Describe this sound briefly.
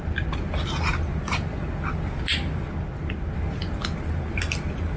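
Close-up chewing and mouth noises of someone eating spaghetti, with small clicks of a plastic fork in a cardboard box.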